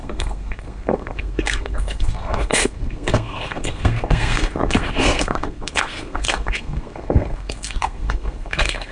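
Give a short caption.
Close-miked mouth sounds of chewing soft cream cake: many quick, irregular clicks and smacks, with the spoon dipping into the cake now and then.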